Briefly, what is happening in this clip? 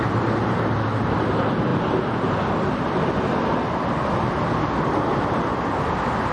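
Loud jet-engine noise of a passing airliner.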